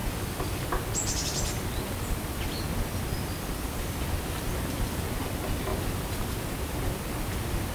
Soundscapes > Nature
20250910 15h00 Gergueil North water spot (Q4)
Subject : Ambience recording from a water source in a northern field at Gergueil. Date YMD : 2025 September 10 starting 15h00 Location : Gergueil 21410 Bourgogne-Franche-Comte Côte-d'Or France Hardware : Zoom H2n XY mode. Weather : Processing : Trimmed and normalised in Audacity.
21410, afternoon, Bourgogne, Bourgogne-Franche-Comte, Cote-dOr, country-side, field, France, garden, Gergueil, H2n, pond, rural, XY, Zoom